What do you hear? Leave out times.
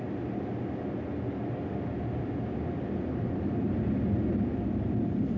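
Automatic car wash machinery running, a loud steady rushing heard from inside the car through its missing rear window.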